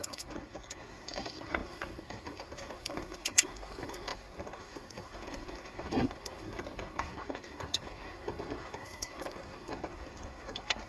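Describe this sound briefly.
Ceramic bowls and plates being washed up and handled by hand, giving scattered clinks and knocks, over a steady hiss of heavy rain on the van roof.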